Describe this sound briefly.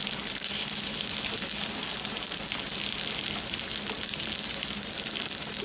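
Eggs frying in grease in a stainless steel skillet, sizzling steadily, with a plastic spatula stirring and scraping them as they are scrambled.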